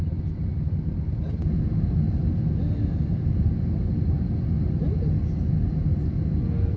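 Steady low rumble inside the cabin of an Airbus A321 parked at the stand, getting a little louder about a second in. Faint passenger voices sound over it.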